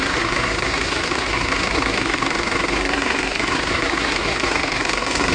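Mahindra Arjun Ultra-1 555 DI tractor's diesel engine idling steadily.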